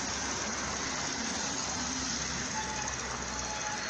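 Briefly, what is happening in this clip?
Street traffic.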